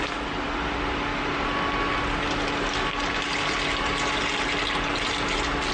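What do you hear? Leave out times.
Dry elbow macaroni poured from a plastic bag into a pot of boiling water.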